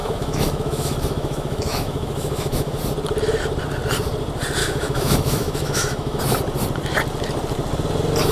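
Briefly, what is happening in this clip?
Motorcycle engine running steadily on a rough off-road track, with scattered clicks and rattles over it.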